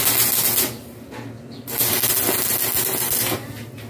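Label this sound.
arc welding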